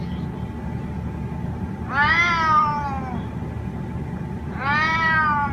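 Snow Bengal cat meowing twice, each meow about a second long, rising then falling in pitch: a cat asking to be let outside.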